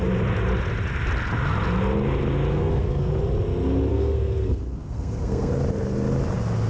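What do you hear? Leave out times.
Holden VK Commodore's V8 engine revving hard while drifting, the revs climbing and falling back again and again as the throttle is worked.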